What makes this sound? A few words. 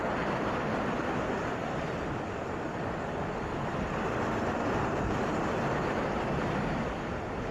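ocean waves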